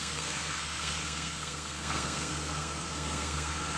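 Floured chicken pieces deep-frying in a wok of hot oil, sizzling steadily, over a constant low hum.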